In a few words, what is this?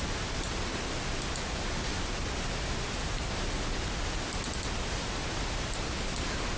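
computer mouse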